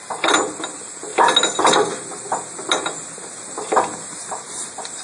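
Gears in an open Yanmar YM2000 tractor gearbox clicking and clinking as the wheels are turned by hand, about eight light clicks at uneven spacing.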